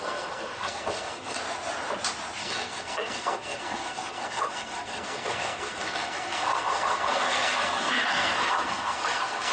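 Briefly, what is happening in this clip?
Metalworking workshop sounds: steady rubbing and scraping, with a few sharp metal knocks that ring briefly.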